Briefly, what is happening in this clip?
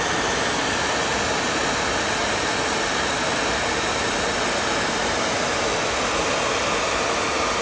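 Handheld electric hair dryer running steadily, a constant rushing blow of air with a faint steady whine.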